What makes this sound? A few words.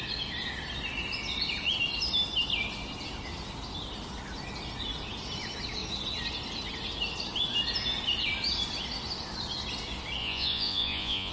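birds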